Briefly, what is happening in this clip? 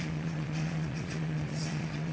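Steady, loud hum of commercial kitchen machinery.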